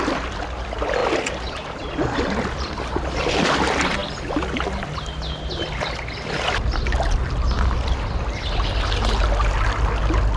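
River current flowing and splashing around the legs of a wading angler, with a louder rush about three and a half seconds in and a low rumble that grows stronger from about seven seconds in.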